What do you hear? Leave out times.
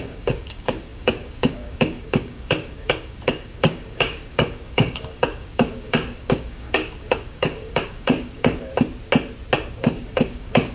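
Small hatchet chopping into a red sumac spoon blank held upright on a wooden block, roughing out the shape.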